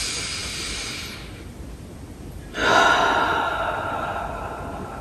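A woman breathing deeply: a soft inhale through the nose at the start, then about three seconds in a long, audible exhale through the mouth, like a sigh, that slowly fades out. It is a calming, cleansing breath.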